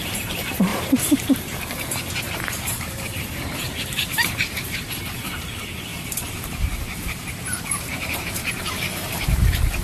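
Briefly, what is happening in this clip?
Young boxer puppies.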